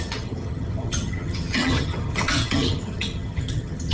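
Chopsticks and spoons clinking against ceramic bowls and a metal serving tray during a meal: a few separate sharp clinks.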